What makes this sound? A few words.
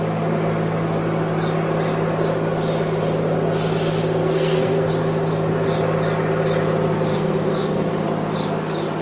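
floatplane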